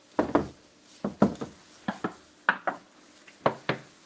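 A hand knocking on the wooden back panel inside a wardrobe, in five quick double knocks.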